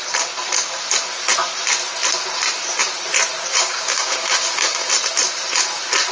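Pepper grinder being twisted over a crockpot, giving a steady run of dry clicks, about three a second.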